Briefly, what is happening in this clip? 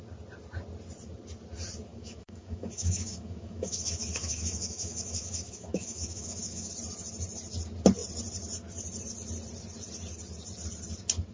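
Felt-nib stylus scratching across the screen of a Huion Kamvas Pro 19 pen display during drawing strokes: a soft, scratchy hiss broken by many light taps as the nib meets the glass.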